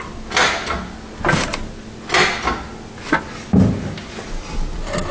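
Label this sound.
ratchet wrench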